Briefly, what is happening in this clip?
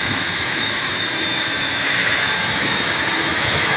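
450-size 3D RC helicopter hovering.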